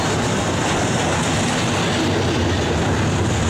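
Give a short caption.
Double-stack intermodal container train rolling past: steel wheels on the rails make a steady, loud noise.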